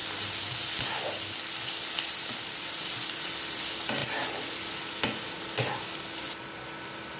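Sliced onions frying in hot mustard oil in a nonstick wok, sizzling steadily while a wooden spatula stirs and scrapes them, with a few knocks of the spatula against the pan. The sizzle drops suddenly about a second before the end.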